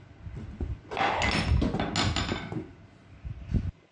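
Steel hand tools clanking and rattling against each other as they are handled: a pipe wrench is put aside and a steel bar clamp picked up, the clatter loudest between about one and three seconds in, with a short knock near the end.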